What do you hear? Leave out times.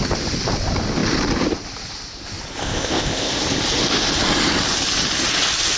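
Wind buffeting a GoPro's microphone during a fast descent of a snow slope, mixed with the rushing scrape of edges sliding on packed snow.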